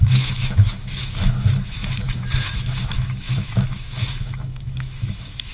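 Footsteps through tall grass and weeds, with brush swishing against a hunter's legs at each stride in an uneven rhythm.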